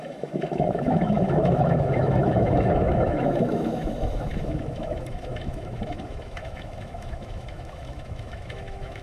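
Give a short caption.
Underwater sound heard with the divers.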